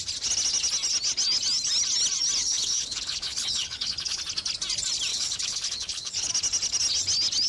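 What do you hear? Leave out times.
Bird-lure recording of many small birds chirping together, mixed with the chattering of fighting Eurasian tree sparrows.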